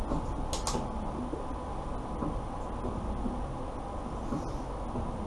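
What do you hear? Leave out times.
Steady hum inside the cab of an Alstom Citadis Dualis tram-train standing at a platform.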